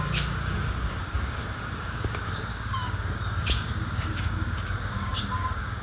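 Outdoor ambience with a steady low rumble, over which small birds give scattered short high chirps and a few brief whistled notes every second or two.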